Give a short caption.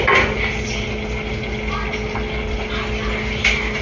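Kitchen sink tap running.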